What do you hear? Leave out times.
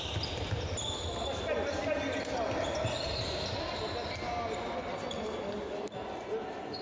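Handball being bounced on a hard sports-hall floor during play, with sneakers squeaking on the court and players calling out, all echoing in a large hall.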